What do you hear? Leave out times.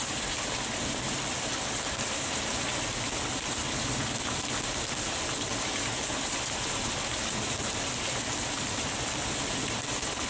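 Heavy rain falling steadily on a yard of grass, shrubs and roofs: an even hiss of pouring rain with small drop ticks, not letting up.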